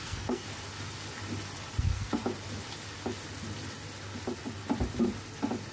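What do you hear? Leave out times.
Onion and tomato masala sizzling in oil in a non-stick kadai while a silicone spatula stirs it, scraping and tapping against the pan.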